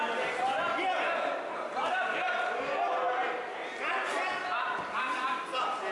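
Ringside crowd shouting and calling out, several voices overlapping so that no words stand out.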